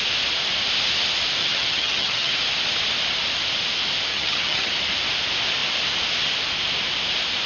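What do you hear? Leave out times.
Muddy river in flood, a fast torrent of brown water churning and rushing in a loud, steady roar.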